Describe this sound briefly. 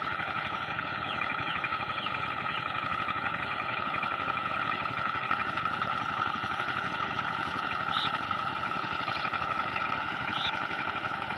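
Engines of two-wheel power tillers running steadily as the machines work a flooded paddy field.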